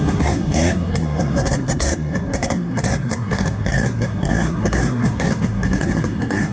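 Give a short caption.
Yamaha RX100's two-stroke single-cylinder engine being revved over and over, its pitch rising and falling with each throttle blip, with many sharp crackles throughout.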